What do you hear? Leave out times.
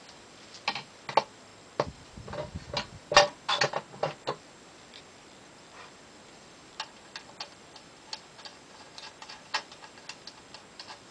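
Irregular light clicks and metallic ticks from an antique Empire No. 1 typewriter's mechanism being handled.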